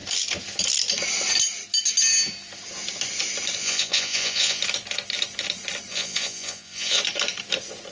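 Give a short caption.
Ratcheting combination spanner clicking in a series of short bursts as it turns the pressure bolt of a motorcycle chain riveting tool, flaring the rivet of the new chain's master link.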